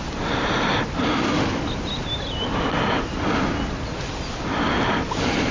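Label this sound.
breathing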